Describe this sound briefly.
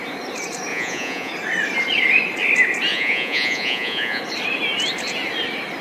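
A dense chorus of small birds chirping and twittering over a steady hiss of outdoor ambience.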